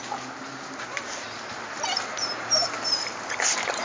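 Blue nose pit bull puppies playing, giving short whimpers and yips among scattered clicks, busier and louder in the second half with a sharp cry near the end.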